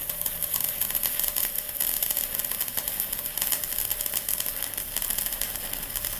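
Stick-welding (SMAW) arc crackling steadily as a 2 mm electrode on 40 amps, DC electrode negative, runs a continuous bead on a 1.5 mm-thick steel tube. The low current lets the thin tube take the weld without burning through.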